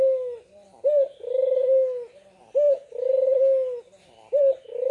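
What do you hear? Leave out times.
Barbary dove (puter) cooing steadily.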